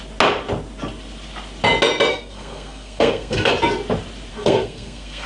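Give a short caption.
Dishes and kitchen utensils clinking and clattering.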